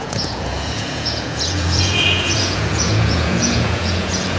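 Small birds chirping in the background: short high chirps repeating about twice a second, over a faint low rumble.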